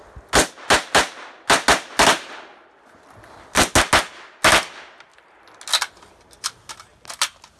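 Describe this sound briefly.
MP5 submachine gun fired on full auto.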